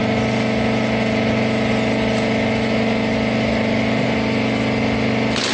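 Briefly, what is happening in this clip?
Hydraulic rags baler's pump running with a steady hum.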